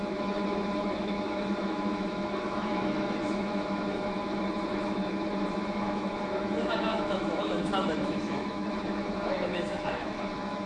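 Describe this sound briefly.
Steady drone of a ship's machinery heard over a video-call link.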